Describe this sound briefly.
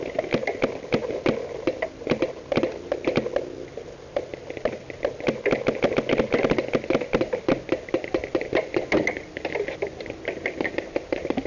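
Paintball markers firing in rapid strings of sharp pops.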